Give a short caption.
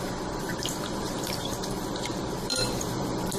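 Water dripping and small splashes, faint, as soaked moong dal vadas are lifted by hand from a glass bowl of water and squeezed lightly to press the water out.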